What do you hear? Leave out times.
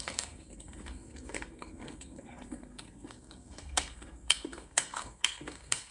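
A person eating chicken feet: wet chewing and sucking with many short, sharp mouth clicks and smacks, coming in runs with brief pauses.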